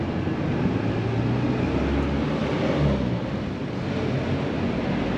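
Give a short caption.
Steady road traffic noise.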